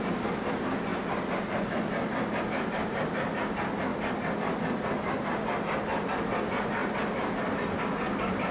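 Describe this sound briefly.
Steam locomotive working under steam as it approaches, its chimney exhaust beating in a quick, even rhythm over a steady hum.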